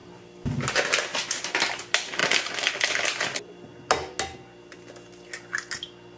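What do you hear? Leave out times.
A spoon or spatula clinking and scraping against a pot and dishes in quick, irregular knocks.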